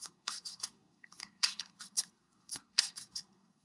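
Hands shuffling a deck of oracle cards: a run of irregular crisp snaps and rasps as the cards slide and riffle against each other.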